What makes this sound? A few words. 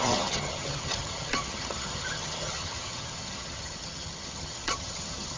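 insect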